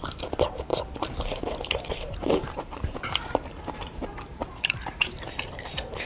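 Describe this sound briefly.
Close-miked chewing of a mouthful of boiled egg noodles in soup, with many short, wet mouth clicks and smacks.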